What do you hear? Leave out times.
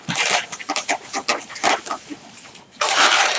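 Latex modelling balloon being twisted and handled.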